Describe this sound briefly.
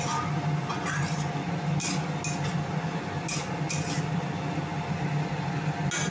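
Metal spatula scraping and clinking against a metal kadhai while stirring chopped radish leaves. The strokes are scattered.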